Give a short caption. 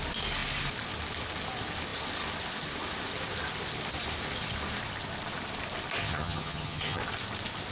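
Pork menudo stew in tomato sauce simmering and sizzling in a frying pan, with a metal ladle and spatula stirring it and clicking against the pan a few times.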